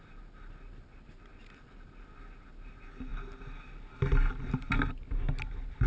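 Movement over icy, crusted snow: quiet at first, then loud scuffing and scraping from about four seconds in, with a couple of sharp knocks.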